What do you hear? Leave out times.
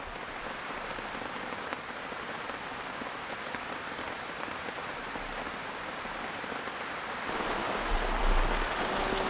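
Heavy rain falling steadily.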